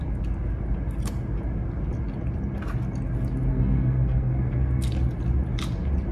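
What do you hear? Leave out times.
A person chewing food close to the microphone, with a few sharp clicks scattered through, over a steady low hum.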